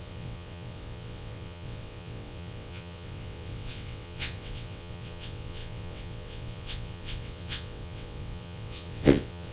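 Light, scattered clicks and ticks of a mini screwdriver and small metal parts against a Shimano FX4000FA spinning reel's body as a screw is driven in to secure a reassembled part, over a steady low hum. A sharper knock comes near the end.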